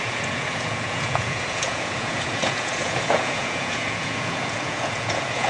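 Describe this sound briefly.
Suzuki Samurai 4x4 crawling down a steep rocky track: a steady low vehicle noise with loose stones crunching and knocking under the tyres, a few sharp knocks.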